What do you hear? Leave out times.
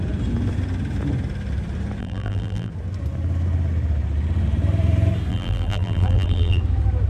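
Low, steady rumble of motor vehicle engines running.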